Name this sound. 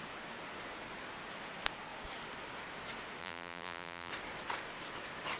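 dog paws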